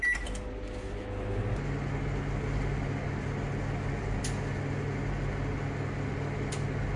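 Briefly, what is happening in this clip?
Samsung 28-litre microwave oven.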